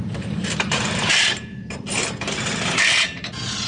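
Hand-tool work at a race car's front wheel hub during a brake pad change: scattered clicks of metal on metal, and two short, loud, noisy bursts about two seconds apart.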